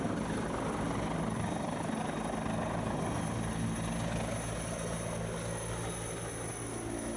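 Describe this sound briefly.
Firefighting helicopter's rotor and turbine engine running steadily as it hovers low and flies with a water bucket slung beneath on a long line.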